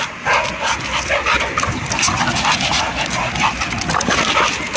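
A Siberian husky and an American Staffordshire terrier panting while they circle and sniff each other. Irregular short scuffs and knocks run through it, with one sharper knock about four seconds in.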